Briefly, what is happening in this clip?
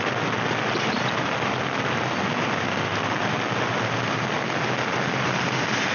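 Heavy rain falling steadily on the street and pavement.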